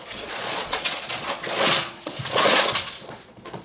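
Loose screws rattling and sliding inside a cardboard PC-case box as it is tilted, with the cardboard rubbing. The bag holding them has burst open. The sound grows louder twice around the middle and dies away near the end.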